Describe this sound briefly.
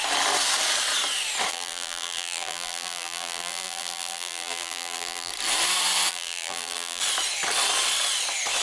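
Toy electric screwdriver's small motor and plastic gears running hard on 15 to 20 volts from a bench power supply, overpowered, clattering with rapid clicks as it drives plastic screws.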